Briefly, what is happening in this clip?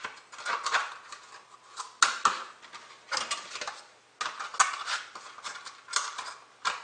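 Glass jars and plastic lids clinking and knocking against a stainless steel sink as they are washed by hand.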